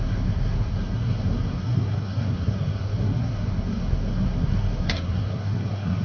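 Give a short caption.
Kitchen range-hood extractor fan running with a steady low hum and hiss.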